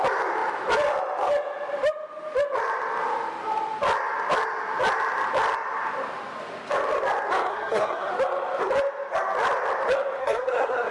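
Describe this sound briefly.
Several dogs barking, yipping and whining at once, overlapping almost without a break.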